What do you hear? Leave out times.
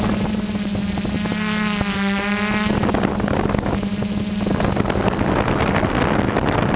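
Multirotor drone's electric motors and propellers buzzing steadily in flight, heard from the camera it carries, over a constant rush of air.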